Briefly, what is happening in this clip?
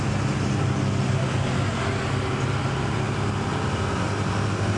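Diesel engine of a loaded Mitsubishi Fuso 220PS truck running under load as it crawls uphill, a steady deep hum that grows louder as the truck comes close and passes.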